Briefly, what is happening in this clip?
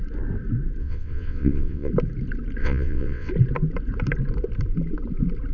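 Muffled underwater sound picked up by a camera held below the surface: a steady low water rumble with scattered crackling clicks.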